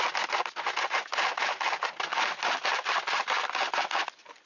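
Clear plastic model-aircraft canopy being rubbed quickly back and forth over 100-grit sandpaper, a fast rasping scratch stroke after stroke, as its edge is sanded to fit the fuselage's curve. The rubbing stops about half a second before the end.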